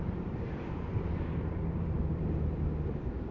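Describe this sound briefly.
Car engine and tyre noise at autobahn speed.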